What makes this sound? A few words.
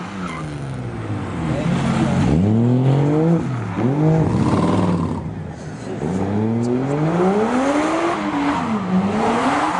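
car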